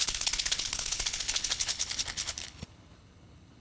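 Taped plastic egg shaker shaken fast and evenly, a quick steady rattle of the filling against the shell for about two and a half seconds that then stops.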